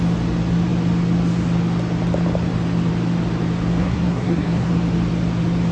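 Steady low hum with a faint hiss behind it, unchanging throughout: the background hum of a room with an appliance or fan running, with a couple of faint ticks about two and a half seconds in.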